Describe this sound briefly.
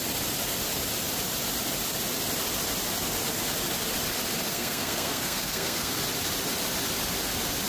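Large waterfall pouring close by: a steady, loud rush of falling water.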